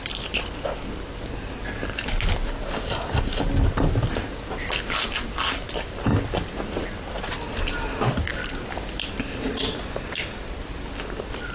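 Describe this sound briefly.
Close-miked chewing and biting of curried meat eaten by hand, with irregular wet smacks and clicks.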